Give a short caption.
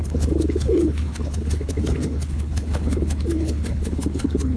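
Feral pigeons cooing again and again in low, repeated calls, over a steady low rumble and a stream of faint clicks.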